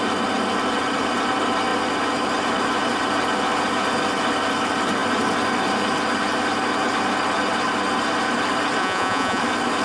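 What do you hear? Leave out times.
Warco WM180 bench lathe running steadily at about 480 rpm, its spindle turning an off-centre workpiece in the chuck while a boring bar takes a cut through the bore: an even motor and gear hum with a constant whine.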